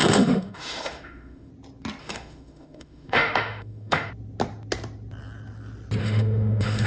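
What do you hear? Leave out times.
Glass food-storage containers clinking and knocking as they are handled.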